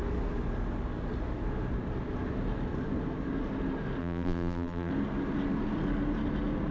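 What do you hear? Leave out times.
A motor vehicle runs steadily with road noise, a continuous low hum.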